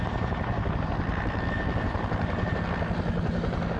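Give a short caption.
Bell UH-1 Huey helicopter running close by, its rotor blades beating rapidly and steadily over the engine.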